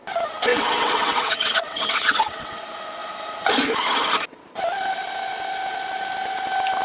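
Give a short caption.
Milling machine spindle running while a drill bit bores into a brass workpiece, with a rough, uneven cutting noise as the chips come off.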